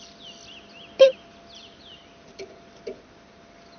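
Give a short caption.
Birds chirping and twittering in a dense, continuous stream of rapid high chirps.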